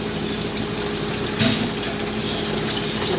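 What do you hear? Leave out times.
A metal cooking pot and utensils being handled: a few sharp clinks and knocks.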